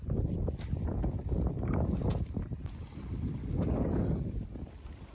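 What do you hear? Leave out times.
Wind buffeting the phone's microphone in strong gusts, a dense low rumble that swells and eases.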